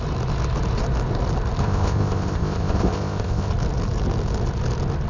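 Wind rushing over the microphone of a camera riding on a road bicycle, a steady deep rush that starts abruptly.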